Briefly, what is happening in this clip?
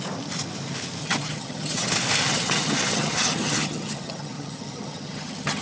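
Balls of dry black sand crushed and crumbled between the hands.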